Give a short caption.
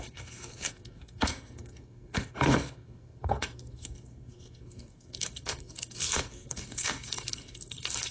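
Paper and plastic packaging of a MacBook Pro box being handled.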